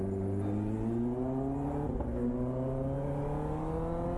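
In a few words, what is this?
motorcycle engine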